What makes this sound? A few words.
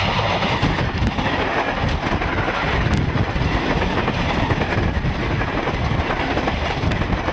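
train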